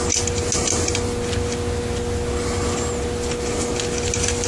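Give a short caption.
Metal tools and small parts clinking and tapping on a workbench.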